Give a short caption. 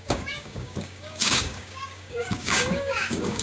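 Young children's excited voices.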